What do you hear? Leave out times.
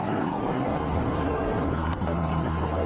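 Iveco 480 city bus under way, heard from inside the passenger cabin: the diesel engine and ZF automatic gearbox run under steady road and body noise.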